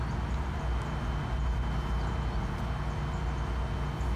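Wind rumbling on the microphone over a steady outdoor background hiss, with a faint, steady high-pitched tone throughout.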